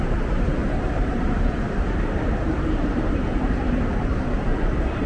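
Steady low rumble of city ambience around a large railway station, traffic-like, with no single event standing out.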